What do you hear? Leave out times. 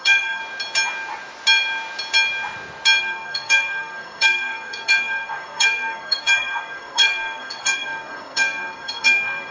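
Level-crossing warning bell.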